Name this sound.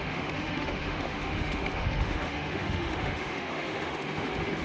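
ambient noise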